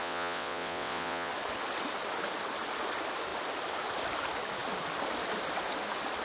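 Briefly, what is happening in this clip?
Shallow river water running steadily over stones, an even rushing and burbling.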